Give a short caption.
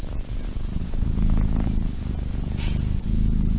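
Tabby kitten purring loudly into a close microphone, a continuous low rumble.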